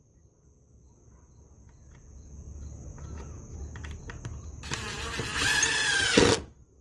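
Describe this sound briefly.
Cordless drill with a countersink pilot bit boring two countersunk pilot holes into a pine board, in two short bursts.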